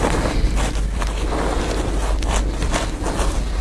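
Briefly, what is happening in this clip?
Metal spoon scraping and digging into powdery shaved ice in a plastic tub: a steady crunchy crackle with many small clicks.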